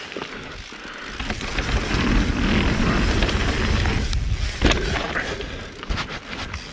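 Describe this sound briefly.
Mountain bike rolling fast downhill on a dirt trail: rushing wind on the microphone and knobby tyres on loose dirt and stones.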